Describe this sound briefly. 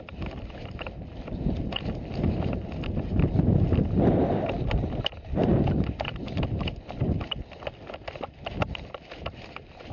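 Rapid footsteps of a person running over dry grass, a quick steady run of footfalls, heard through a body-worn GoPro camera with loud low rushes of noise buffeting the microphone several times.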